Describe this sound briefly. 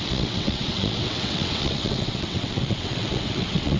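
Floodwater pouring through the open spillway gates of a dam into the river below: a loud, steady rush of water, with wind on the microphone.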